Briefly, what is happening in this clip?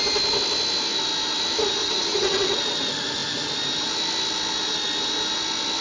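VEVOR MD40 magnetic drill's 1100 W motor running with a steady high whine as a 27 mm annular cutter cuts through steel plate with little effort.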